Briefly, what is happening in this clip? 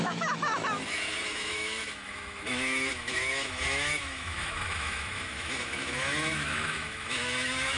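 Several dirt bike engines revving as they ride up and past, pitch climbing and dropping through the gears.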